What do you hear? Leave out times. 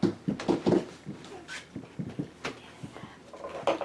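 A person chewing a pickle dipped in peanut butter.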